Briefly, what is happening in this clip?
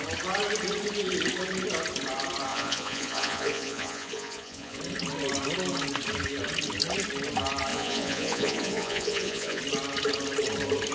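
Spring water trickling steadily from a rock crevice and splashing onto wet stone. Under it, Buddhist chanting is heard in the background, sliding and holding long notes.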